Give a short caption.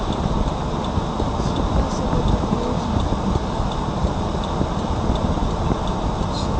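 Steady low rumble of a car's cabin picked up by a dashcam microphone, with no distinct events.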